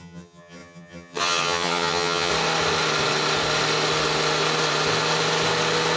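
Oster countertop blender switched on about a second in, its motor quickly spinning up and then running steadily at full speed as it purées nuts with milk and cream cheese into a thick sauce.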